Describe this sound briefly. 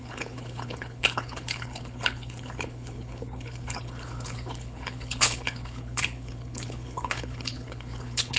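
Close-miked chewing and mouth sounds of two people eating pepperoni pizza and hot chicken wings dipped in sauce: a run of irregular sharp clicks and wet sounds, over a steady low hum.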